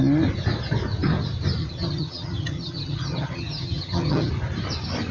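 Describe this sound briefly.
A brood of chicks peeping steadily, many short high cheeps overlapping.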